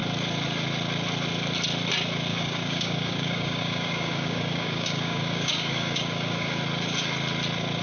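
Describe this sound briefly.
Gravely 5640 walk-behind tractor's 12 hp Kohler engine running steadily under load, driving a stump grinder cutting wheel into a tree stump.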